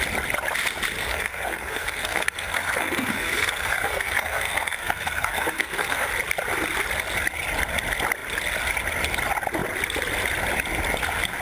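Water noise heard through a submerged camera: a steady crackling hiss of moving water and bubbles, full of small ticks, with faint gurgles.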